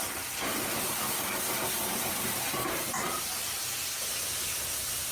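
Wet paste sizzling in hot oil in an aluminium frying pan: a sharp burst of sizzle as it hits the oil, then a steady hiss that slowly eases. Two short clicks about three seconds in.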